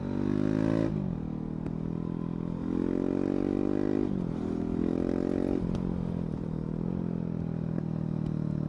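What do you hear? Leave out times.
KTM 690 Duke's single-cylinder engine under way, revving up hard in several bursts, with its pitch climbing through each one. Between bursts the engine winds back down off the throttle. In two of the bursts the pitch briefly drops and climbs again, as at a quick upshift.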